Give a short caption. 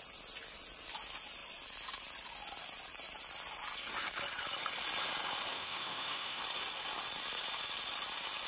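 High-pressure waterjet stream hissing steadily as it blasts through a coffee pod, with water jets spraying out around the cup.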